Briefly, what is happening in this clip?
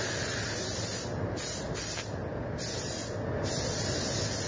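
SATA RP spray gun spraying clear coat on compressed air at about 2 bar: a steady airy hiss in long passes.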